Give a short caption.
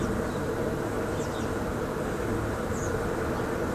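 A steady buzzing hum.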